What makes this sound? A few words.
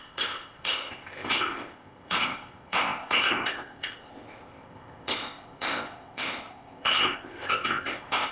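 hammer on anvil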